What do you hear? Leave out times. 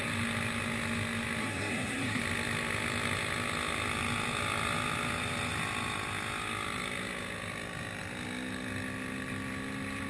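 Enduro motorcycle engine running steadily under way.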